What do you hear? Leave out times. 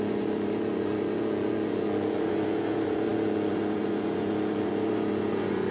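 The Rite 750 Earthquake tractor's 18.1-litre Detroit Diesel 12V92 two-stroke V12 diesel, running loud and steady under plowing load and heard from inside the cab.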